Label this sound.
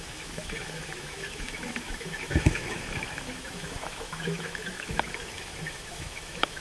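scuba bubbles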